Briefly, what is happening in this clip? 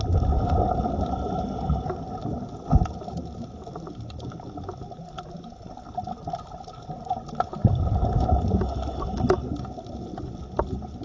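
Scuba regulator breathing heard underwater.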